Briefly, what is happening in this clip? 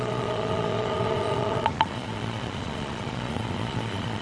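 Telephone signal tones heard from a receiver held to the ear.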